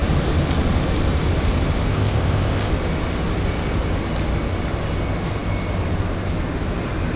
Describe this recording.
At the convenience store entrance, Traffic sound, Late night street, The plane flew through, Binaural recordings, Sony PCM D100+ Soundman OKM II